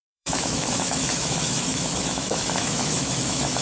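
Laboratory gas burner flame running with a steady hiss and low rumble under a paper cup of water being heated toward a boil, with a few faint ticks. It starts abruptly about half a second in.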